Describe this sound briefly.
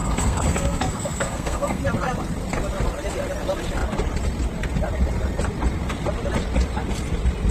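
Passenger train coach running on the rails, heard from its open doorway: a steady low rumble with irregular sharp clacks of the wheels over rail joints.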